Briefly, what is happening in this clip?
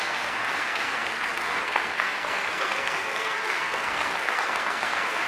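Concert-hall audience applauding steadily, a dense even clapping.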